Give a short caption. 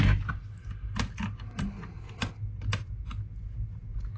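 Scattered clicks, taps and knocks of hard plastic laptop parts and circuit boards being handled and pried during a teardown.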